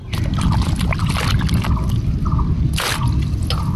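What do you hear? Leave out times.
Water sloshing and dripping as cut pieces of young green jackfruit are washed by hand in a steel pot of water, with a couple of sharp knocks.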